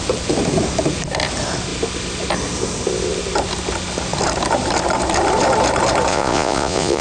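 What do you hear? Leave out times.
Electric sewing machine stitching a seam in quilt fabric.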